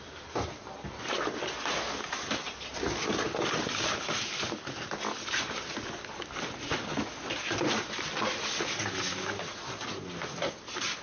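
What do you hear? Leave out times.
Two-month-old golden retriever puppies vocalizing in rough play, with cardboard crackling and tearing as they bite and pull at boxes. There are many short sharp noises throughout.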